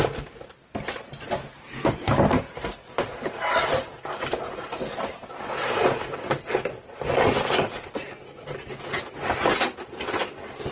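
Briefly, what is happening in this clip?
Paper and plastic craft items being handled.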